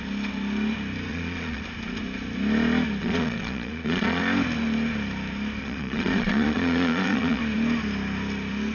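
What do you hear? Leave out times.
Can-Am Renegade 500 ATV engine running at low to middling throttle on a rough trail, its pitch rising and falling as it is throttled on and off.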